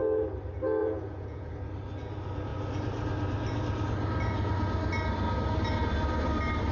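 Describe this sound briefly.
Two Norfolk Southern GE AC44C6M diesel locomotives approaching and passing, their engines' rumble growing louder as they come close.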